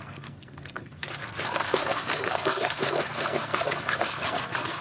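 Muddy water splashing and sloshing as a plastic toy car is swished and scrubbed through it by hand. The splashing gets busier about a second in and goes on as a dense run of small splashes.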